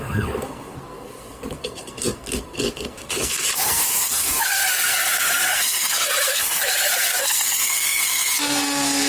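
Dremel rotary tool on a DIY CNC machine milling a gear out of 3 mm acrylic with a single-flute bit: a steady high whine with cutting noise. It starts abruptly about three and a half seconds in after a few light clicks and knocks, and grows louder and steadier near the end.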